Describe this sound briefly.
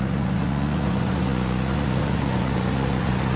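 Miller Bobcat 250 engine-driven welder-generator running at a steady speed, a loud, even engine drone that stays unchanged throughout.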